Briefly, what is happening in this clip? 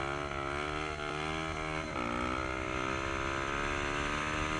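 Kawasaki dirt bike engine accelerating hard through the gears, its pitch climbing and dropping back at each quick upshift.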